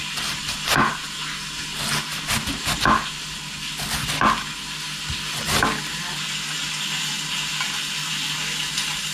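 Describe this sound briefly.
A kitchen knife slicing through a head of green cabbage and knocking on a bamboo cutting board.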